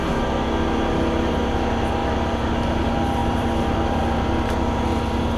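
MPM76 metro train standing at the platform, its onboard equipment humming steadily with a constant low tone and a few higher steady tones.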